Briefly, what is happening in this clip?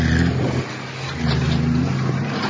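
Diesel engines of a Komatsu PC200 crawler excavator and a loaded dump truck running.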